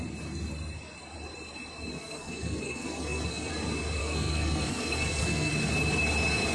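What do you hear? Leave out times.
Indian Railways diesel locomotive hauling a passenger train slowly past along a station platform.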